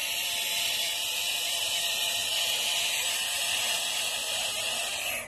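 Budgett's frog giving its defensive scream with its mouth held wide open: one long, steady, hissing shriek lasting about five seconds that cuts off suddenly near the end.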